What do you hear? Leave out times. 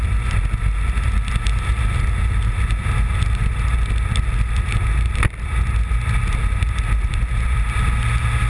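Honda VFR750 motorcycle's V4 engine running at a steady cruise under a heavy, even low rumble of riding noise.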